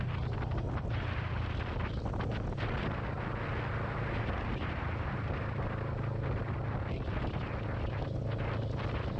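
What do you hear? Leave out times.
A large motorcycle's engine running while on the move, with a rush of wind noise.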